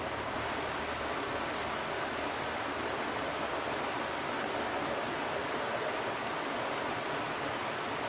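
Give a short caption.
Steady outdoor rushing noise, like running water.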